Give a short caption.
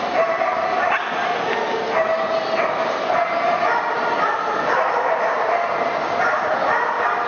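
Dogs barking and yipping again and again over a steady hubbub of voices, echoing in a large indoor hall.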